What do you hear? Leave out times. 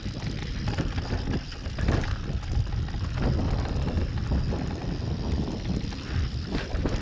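Mountain bike riding a dirt trail, heard through an action camera: wind buffeting the microphone over tyre noise on the ground, with scattered knocks and rattles from the bike over bumps.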